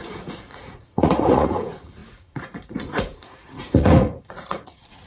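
Small cardboard box being pulled open by hand: a scraping rip of cardboard about a second in, a few light knocks, then a sharp thump about four seconds in, the loudest sound.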